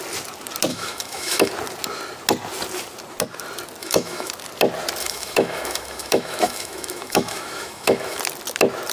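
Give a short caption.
Gränsfors Bruks Mini Hatchet chopping into a log.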